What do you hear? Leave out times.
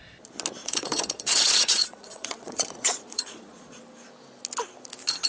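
Metal hand tools clinking and rattling as a socket extension is fitted to a ratchet.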